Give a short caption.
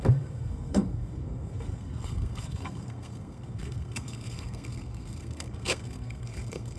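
Bagged ice cubes rattling and crunching in a plastic ice bag and clattering into a plastic cooler.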